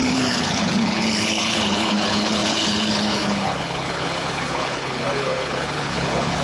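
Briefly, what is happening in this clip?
Supercar engines in city street traffic, their exhaust notes rising and falling several times as cars move off, over steady traffic noise.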